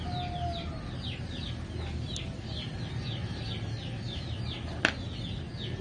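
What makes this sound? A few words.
rooster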